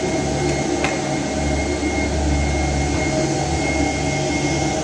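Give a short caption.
Steady mechanical hum and hiss with a faint high whine, the room tone of a large hall, with the low part of the hum swelling and fading irregularly.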